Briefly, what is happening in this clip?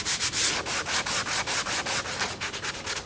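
Hand sanding the spackle-coated foam surface of a model airplane wing.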